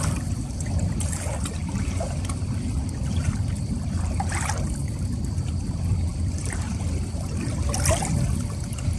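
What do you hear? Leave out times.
Shallow river water lapping and trickling at the shore.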